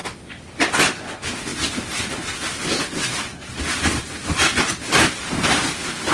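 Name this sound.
packaging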